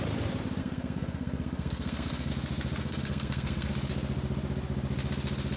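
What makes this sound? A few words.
ATV engine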